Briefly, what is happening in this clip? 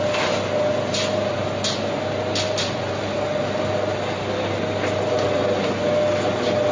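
Rotisserie grill machine running: a steady whirring hum with one constant tone and a hiss, from the spit motor turning the chicken and the gas burners.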